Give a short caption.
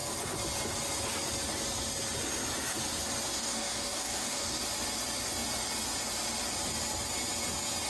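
Wet/dry shop vacuum running steadily with a constant motor whine, its hose nozzle sucking sudsy standing water out of the bottom of a dishwasher tub whose drain is backing up.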